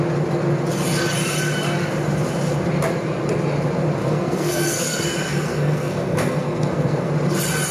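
Electric meat band saw running with a steady motor hum, its blade rasping and screeching three times as it is pushed through a bone-in goat leg to cut steaks.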